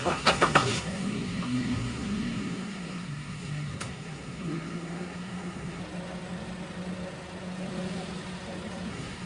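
Car engine cranked by its starter on a homemade 12.8 V LiFePO4 battery pack: a second of quick cranking strokes, then the engine catches, revs up briefly and settles into a steady idle. The start shows the pack can deliver the cranking current.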